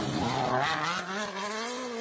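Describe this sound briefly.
Rally car engine revving hard on a gravel stage as the car approaches and slides through a corner.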